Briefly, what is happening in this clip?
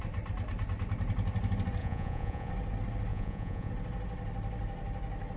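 A machine's engine running steadily.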